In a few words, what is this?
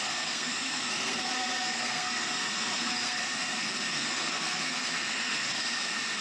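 band saw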